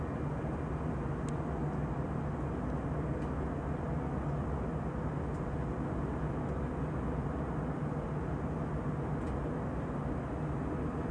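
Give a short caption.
Steady roar of an airliner's engines and rushing air heard from inside the passenger cabin during the descent to land.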